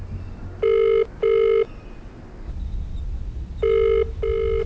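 Telephone ringback tone: a call ringing through, heard as two double rings, each a pair of short steady beeps, about three seconds apart.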